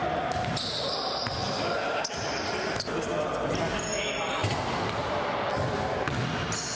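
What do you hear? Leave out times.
A basketball dribbled and bounced on a hardwood gym floor, with voices in the background.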